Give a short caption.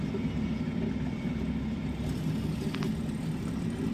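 Car engine and tyre noise heard from inside the cabin while driving at a steady speed.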